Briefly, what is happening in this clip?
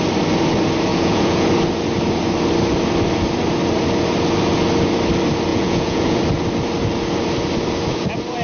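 Motorboat engine running steadily at towing speed, with the rush of the wake and wind buffeting the microphone.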